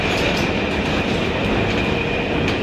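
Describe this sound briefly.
Kawasaki R142A subway car running through a tunnel, heard from inside the car: a steady rumble and rattle of wheels on rail, with occasional sharp clicks and a faint high whine held throughout.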